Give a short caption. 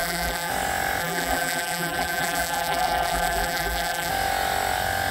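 Handheld electric percussion massager buzzing steadily with a constant pitch as it is pressed into the muscles of the upper back and shoulder.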